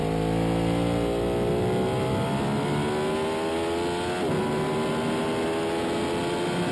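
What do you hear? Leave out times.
Ducati 1199 Panigale's V-twin engine at full throttle, its pitch climbing and dropping back at each upshift, with heavy wind rush over the bike at top speed.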